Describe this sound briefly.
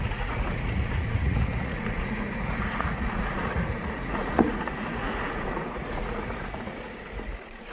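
Mountain bike rolling along a dirt singletrack.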